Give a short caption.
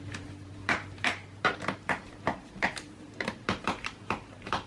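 Mini Phillips screwdriver turning out the screws of a laptop's plastic bottom cover: many sharp, irregular clicks and ticks of the bit in the screw heads, over a faint steady low hum.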